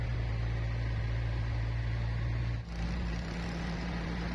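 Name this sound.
boat engine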